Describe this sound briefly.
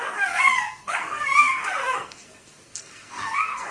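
Four-day-old Siberian husky puppies whining and squeaking as they nurse.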